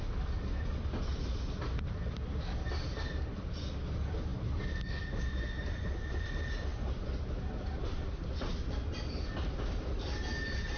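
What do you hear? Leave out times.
Schindler Waggon Be 4/6 tram running along the track, heard from inside the passenger cabin: a steady low rumble of wheels on rail.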